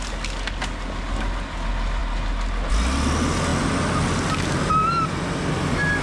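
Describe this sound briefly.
Case crawler dozer's diesel engine running under load as the blade pushes dirt, roots and brush, its note shifting several times as the load changes.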